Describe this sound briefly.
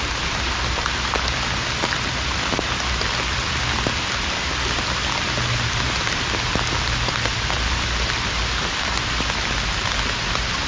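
Pouring rain falling steadily, with scattered sharper ticks of single drops and a low rumble underneath that comes and goes.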